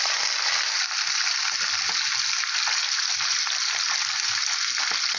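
Semolina-coated Indian mackerel (bangda) shallow-frying in hot oil in a pan: steady sizzling with many small crackling pops. The sound cuts out abruptly for a moment just before the end.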